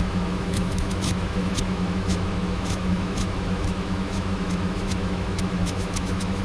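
Sharpie permanent marker tip dabbing and scratching on a fishing rod blank and reel seat, inking over exposed glue: a string of small irregular clicks and scrapes over a steady low hum.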